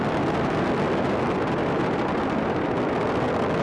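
Space Shuttle Atlantis's solid rocket boosters and three liquid-fuel main engines in climb-out after liftoff: a steady, unbroken rumbling noise, heaviest in the low end.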